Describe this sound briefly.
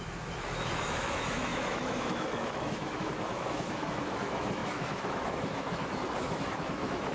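XPT diesel passenger train passing close at speed, the wheels clattering on the rails.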